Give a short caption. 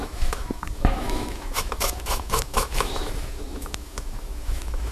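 Stiff paintbrush dabbing and scrubbing over the textured foam stonework of a model viaduct, working in thin filler or paint: a quick, irregular run of short scratchy strokes.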